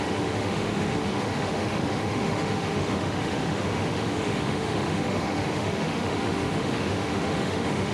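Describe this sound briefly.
John Deere S770i combine harvester running steadily at work, with its six-cylinder diesel and threshing machinery making a constant dense drone and several held tones.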